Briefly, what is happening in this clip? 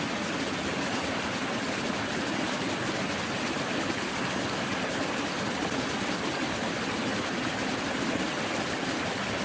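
Forest stream water rushing steadily over rocks, an unbroken even rush with no change in level.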